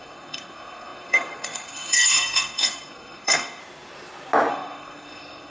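Stainless steel murukku press parts clinking together: the ribbon pakoda disc going into the press cylinder, in a cluster of metal clinks, then two single knocks as the cylinder is handled on the stone counter.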